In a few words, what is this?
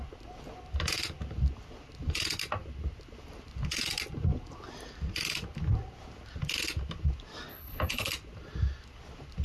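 ratchet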